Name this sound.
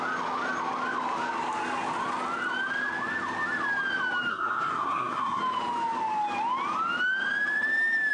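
siren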